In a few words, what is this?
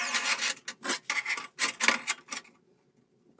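chop saw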